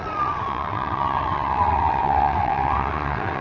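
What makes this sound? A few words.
siren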